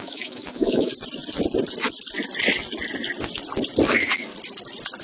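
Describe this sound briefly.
Beer-battered fish pieces sizzling and crackling faintly in hot oil in a small pan on a gas canister stove.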